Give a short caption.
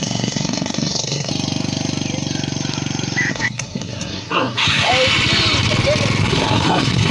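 A small motorcycle engine running steadily.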